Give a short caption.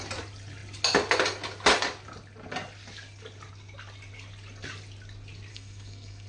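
Hand-washing dishes at a stainless steel sink: ceramic bowls and plates clatter and cutlery clinks as they are rinsed under the running tap and stacked on the draining board, in four bursts of clattering. A steady low hum sits underneath.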